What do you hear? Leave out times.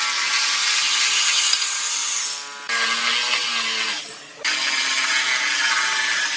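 Dongcheng DMQ85 electric jigsaw running and cutting a curve through a pine board: a steady motor whine with the blade rasping through the wood.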